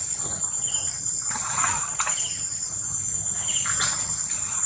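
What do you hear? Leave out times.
A steady, high-pitched insect drone.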